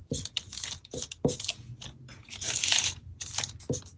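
A permanent marker drawing on crumpled brown paper-bag paper: a run of short, scratchy pen strokes, with a louder, longer rustle of the paper as it is shifted about three seconds in.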